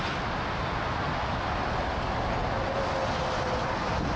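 Steady rumble of a demolition site at a distance, with heavy machinery working the rubble and wind on the microphone. A faint whine is held for about a second in the middle, and a couple of knocks come near the end.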